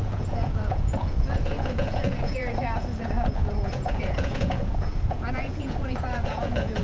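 A tour guide talking on and off, the words hard to make out, over a steady low rumble of street and vehicle noise.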